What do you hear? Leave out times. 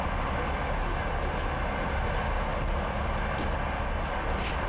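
Steady running noise of a moving passenger train, heard from inside the carriage at the window.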